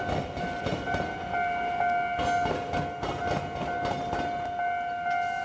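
Train wheels clattering over a railway diamond crossing where the suburban line crosses the tram tracks at grade: a run of irregular sharp clacks, thickest in the middle. A level-crossing warning bell rings steadily throughout.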